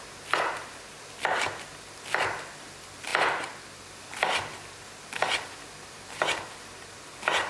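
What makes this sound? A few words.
knife chopping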